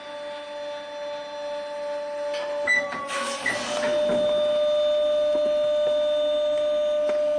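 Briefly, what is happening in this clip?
Cardboard and paper trash compactor running with a steady motor hum.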